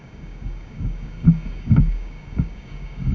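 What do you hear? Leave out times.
Handling noise on an action camera's microphone as the camera is tipped and moved.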